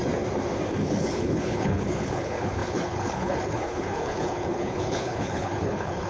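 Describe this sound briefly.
Steady running noise of a moving passenger train, heard from inside the coach: wheels rolling on the rails, with a few faint knocks from rail joints scattered through.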